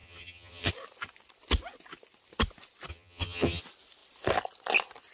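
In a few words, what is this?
chopping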